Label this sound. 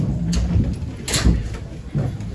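clapping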